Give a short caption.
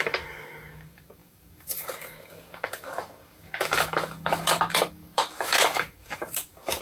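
Product packaging being handled and opened by hand.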